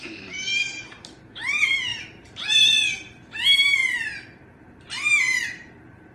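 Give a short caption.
A cat meowing over and over: a long run of short, high meows, each rising and falling, in quick succession with only brief pauses.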